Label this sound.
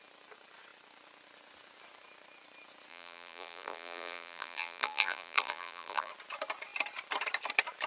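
spoon in glass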